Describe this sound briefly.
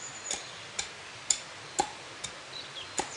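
Hatchet chopping a wooden branch.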